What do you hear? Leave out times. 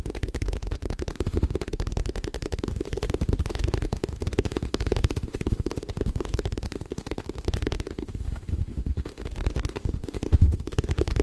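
Very fast fingertip tapping and scratching on a soft, dark object held right at the microphone, a dense, dull patter.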